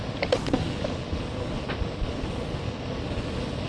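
Steady rumbling background noise with a few faint clicks, one sharper click about half a second in.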